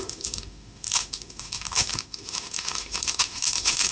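Small clear plastic bag crinkling and crackling in irregular bursts as fingers work it open.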